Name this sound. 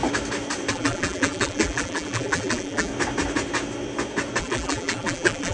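paint brush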